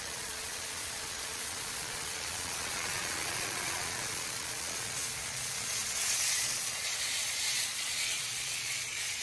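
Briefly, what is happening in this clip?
PDQ LaserWash 4000 touchless car wash machinery at work.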